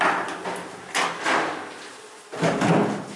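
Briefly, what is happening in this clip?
Wooden honey frames knocking and scraping against the metal wire cage of a stainless-steel radial honey extractor as they are slotted in, a few separate clunks.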